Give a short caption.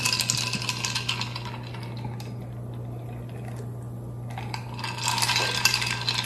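Cola being sipped from a stemmed glass of ice.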